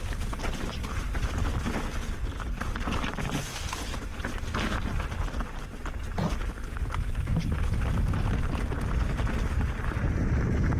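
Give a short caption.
Mountain bike riding over rough, loose, rocky trail: tyres crunching over stones and the bike rattling with many short knocks, under a steady rumble of wind on the microphone.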